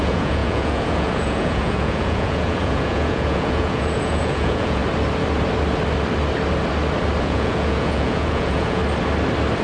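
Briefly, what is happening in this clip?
Steady low rumble of heavy vehicle engines running, mixed with street traffic noise and a faint constant hum.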